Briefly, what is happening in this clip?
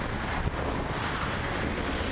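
Steady wind noise buffeting the microphone while riding a bicycle, an even rushing hiss over a low rumble.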